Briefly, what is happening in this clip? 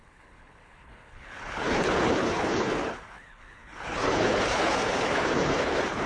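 Wind rushing over the microphone of a keychain camera on a moving racing bicycle.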